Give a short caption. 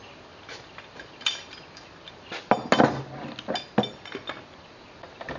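Irregular metal knocks and clinks of a hammer and hand tools working on the cast-iron body and flywheel of an old diesel engine as it is taken apart. Some blows are sharp and ring briefly.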